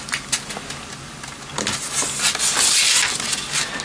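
A sheet of origami paper rustling and crinkling as it is folded and creased by hand, with two longer crinkling strokes about two and three seconds in and a few small ticks between.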